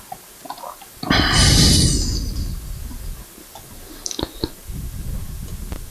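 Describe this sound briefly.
A person breathing close to a microphone.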